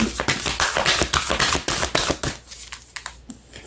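A deck of oracle cards being shuffled by hand: a quick run of card slaps for about two and a half seconds, then a few faint taps.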